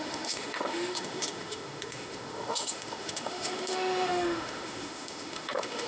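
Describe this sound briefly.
Scattered light clicks, taps and rustles of hands handling an insulated water bottle and pressing vinyl stickers onto it, with beaded bracelets clinking now and then.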